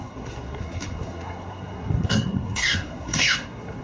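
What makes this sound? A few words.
squeaky toy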